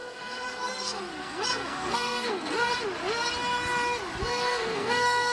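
Small RC jet boat's electric motor whining at a steady high pitch, the pitch dipping and coming back up again and again as the throttle is eased off and opened, over the rush of creek rapids.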